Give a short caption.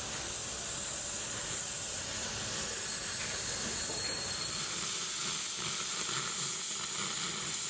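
Oxy-fuel cutting torch hissing steadily as its flame cuts through the steel of an excavator bucket's tooth edge.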